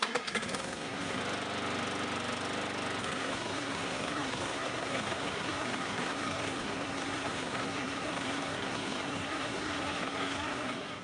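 Briggs and Stratton 450E single-cylinder lawnmower engine starting about half a second in and running at a steady, even speed with no hunting or surging. Its plastic carburettor's partially blocked jets have just been cleaned. It shuts off near the end.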